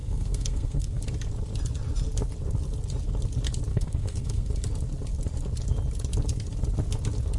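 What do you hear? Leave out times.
Fire crackling: frequent small pops and snaps scattered over a steady low rumble.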